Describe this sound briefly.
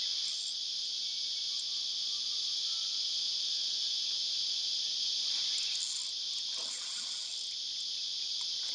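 Cicadas buzzing in a loud, steady, high-pitched chorus that never lets up.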